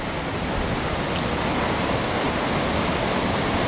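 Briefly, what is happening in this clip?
Steady rush of a waterfall and creek.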